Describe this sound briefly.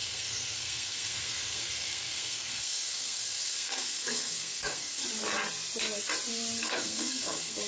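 Chopped onions sizzling in hot oil in a metal kadhai, being fried toward golden brown. A slotted metal spatula stirs and scrapes them, clinking against the pan again and again.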